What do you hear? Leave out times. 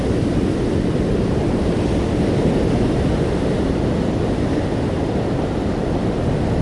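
Atlantic surf breaking offshore and washing up a sand-and-pebble beach: a continuous rush.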